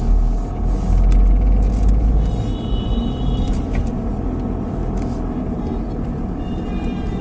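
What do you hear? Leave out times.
Car driving along a road.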